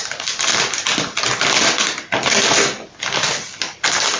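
White plastic mailing bag rustling and crinkling as it is handled and opened: a quick run of crackles with louder swells about two and two and a half seconds in.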